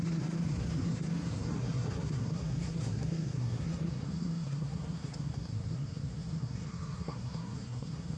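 A low, steady motor hum, slowly growing fainter.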